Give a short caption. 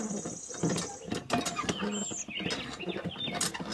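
Irregular small clicks, knocks and rattles of hard parts being handled around a miniature water-pump model.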